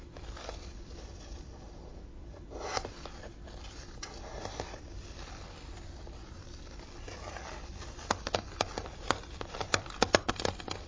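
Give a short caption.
Long fingernails tapping and scratching on a clear plastic blister pack holding a phone case, close to a clip-on microphone: quick clusters of sharp clicky taps with crinkly plastic scratching.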